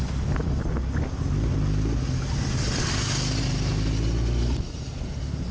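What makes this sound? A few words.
motor vehicle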